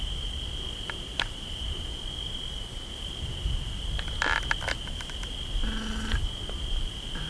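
Insects trilling in one steady, unbroken high tone, with a few faint sharp clicks scattered through it.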